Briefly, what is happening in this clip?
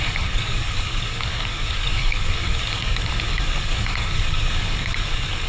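Wind buffeting the microphone and road rumble while riding a bicycle, with scattered small clicks and rattles.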